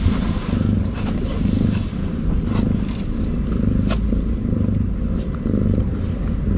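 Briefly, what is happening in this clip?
Domestic mother cat purring steadily, up close, while she nurses her kittens.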